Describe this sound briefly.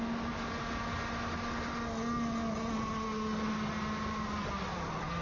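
Yamaha KT100 two-stroke kart engine running at high revs under racing throttle.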